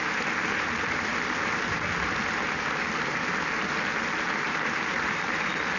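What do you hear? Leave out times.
Large congregation applauding steadily, a long unbroken ovation.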